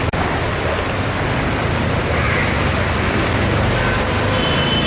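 Steady street noise on a flooded road: vehicles moving through floodwater, with the wash of water. A thin high tone comes in near the end.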